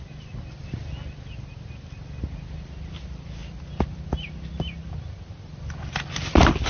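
Small clicks and rustles of a silver carp being unhooked by hand, over faint bird chirps. A loud, brief rustling thump comes about six seconds in, and a smaller one just before the end.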